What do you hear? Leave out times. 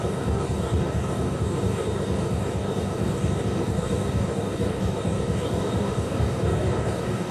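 EMD SD40-2 diesel-electric locomotive's V16 two-stroke diesel engine idling after a startup, a fast even beat with a steady whine over it.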